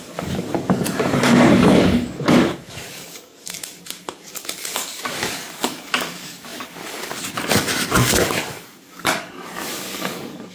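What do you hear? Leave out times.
Handling noises: irregular clicks, knocks and rustling.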